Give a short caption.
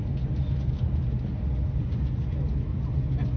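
Steady low rumble of a moving vehicle, heard from inside it at speed, with faint indistinct voices in the background.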